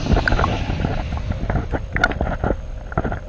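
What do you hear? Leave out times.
Muffled water sound picked up by an action camera held underwater.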